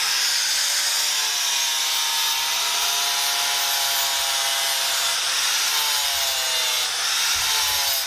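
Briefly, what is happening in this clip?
Angle grinders grinding a steel chainsaw bar: a loud steady grinding hiss over a motor whine that dips and rises as the disc bites into the steel.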